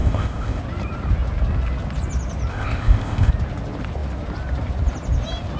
Soundscapes > Nature
Soundwalk Park
Walking past a park with children playing, birds chirping and sprinkler watering the grass. Recorded with Iphone 13 mini using Apples "Voice Memos".
nature, summer